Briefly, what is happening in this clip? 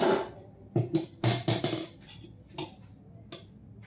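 Steel kitchen utensils clattering: a metal spoon scraping and knocking inside a steel ghee container.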